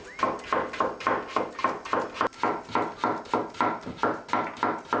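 Chef's knife chopping cucumber into thin slices on a wooden cutting board: a steady run of crisp knocks as the blade cuts through and strikes the board, about four a second.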